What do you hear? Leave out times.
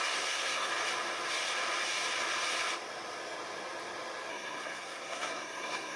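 Propane blowtorch flame hissing steadily as it heats a steel nail.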